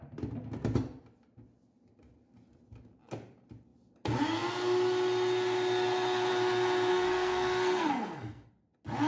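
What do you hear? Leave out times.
Personal blender motor running in two bursts, blending egg yolk and oil into mayonnaise.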